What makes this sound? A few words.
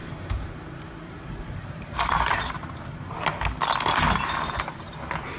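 cat toy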